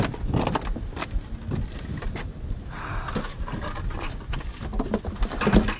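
Irregular knocks, clatter and rustling as fishing gear and a wire stringer of fish are handled at an open car boot, over a low rumble. The busiest handling comes near the end.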